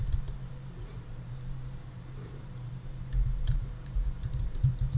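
Typing on a computer keyboard: scattered, irregular keystrokes over a low hum.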